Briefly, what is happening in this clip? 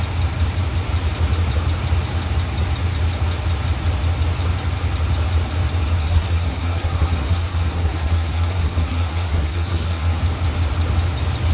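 Diesel locomotive engines running steadily at low power: a loud, even low drone with no change in pitch.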